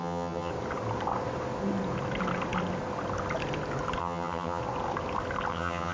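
Water poured from a plastic bottle into a steel pipe on top of a centrifugal pump, trickling and splashing faintly as it runs down into the pump casing: priming the pump by filling it with water so it does not run on air. A faint steady hum runs underneath.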